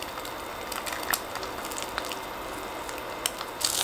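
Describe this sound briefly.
Frying pan on an induction hob.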